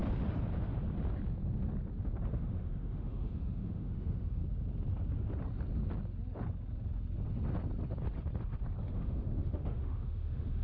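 Wind rushing and buffeting over the microphone of a BMW R 1250 GS motorcycle on the move, with a low rumble of its boxer-twin engine underneath. The wind comes in short gusts.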